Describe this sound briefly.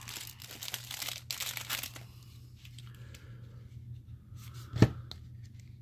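Thin clear plastic wrapper crinkling and tearing as it is peeled off a stack of trading cards.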